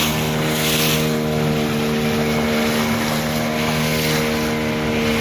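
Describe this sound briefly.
An engine running at a steady speed, its hum holding an even pitch, with wind noise and occasional brief whooshes over it.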